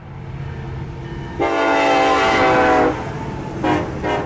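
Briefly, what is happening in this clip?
Canadian National SD70M-2 diesel locomotive sounding its horn for a grade crossing as it passes.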